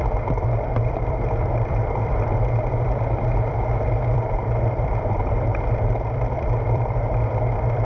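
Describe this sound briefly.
Steady wind noise and road vibration picked up by a handlebar-mounted GoPro Hero 4 on a moving bicycle, a loud, even low-pitched noise with no breaks.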